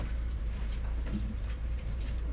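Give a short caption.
City bus heard from inside the cabin: a steady low engine rumble with scattered knocks and rattles while it stands still.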